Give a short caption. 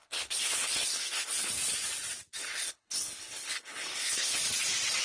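Abrasive scrubbing on the metal parts of a 1950s GE electric fan: runs of quick back-and-forth rubbing strokes.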